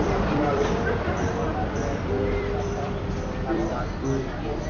Nimbin is a small village on the east coast of Australia that is famous for its alternative hippy lifestyle and Mardigrass Festival. In this clip a singer sings out of tune with a guitar that is equally out of tune. Nevertheless his enthusiasm and style says a lot about the town.
Nimbin NSW, Australia, 31 May 2011